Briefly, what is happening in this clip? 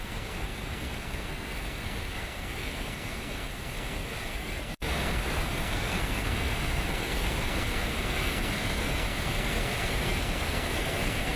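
Large volumes of water discharging from dam spillways and outlets: a steady, dense rushing noise.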